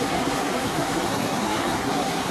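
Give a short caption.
Steady rushing of river water, an even noise that neither rises nor falls.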